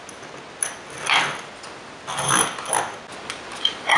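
Small steel hardware, bolts, washers and wing nuts, clicking and scraping against plywood clamp blocks as it is handled and fitted. The sound comes as a scattering of light clicks and short scrapes, the loudest click near the end.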